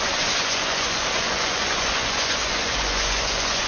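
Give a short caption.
Steady rain falling on foliage, an even hiss.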